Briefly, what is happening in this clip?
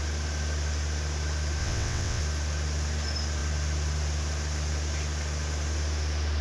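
Steady low rumbling hum.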